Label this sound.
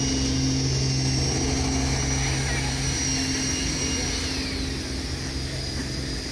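engine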